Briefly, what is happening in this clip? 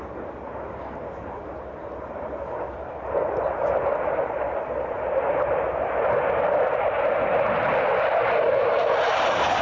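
Jet noise from a Blackburn Buccaneer's two Rolls-Royce Spey turbofans in flight.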